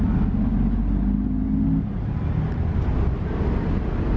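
Street traffic close by: a motor vehicle's engine running with a steady low hum that drops away about two seconds in, leaving the general rumble of passing road traffic.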